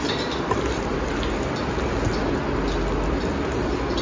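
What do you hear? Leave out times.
Wet squelching of thick rice-flour bonda batter being squeezed and mixed by hand in a bowl.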